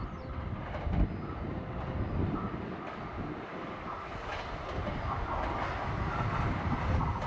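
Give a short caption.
Limited express electric train passing through a station at high speed without stopping.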